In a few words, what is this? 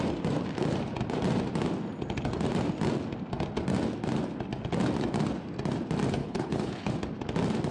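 fireworks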